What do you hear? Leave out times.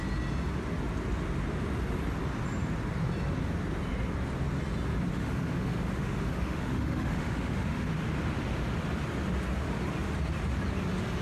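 Steady low rumble of an Airbus A320-216's two CFM56 turbofan engines, heard from the airliner flying high overhead.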